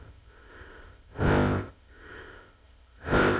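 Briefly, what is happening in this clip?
A man breathing heavily right at a helmet microphone.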